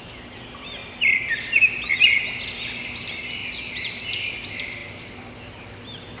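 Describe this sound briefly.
Birds chirping.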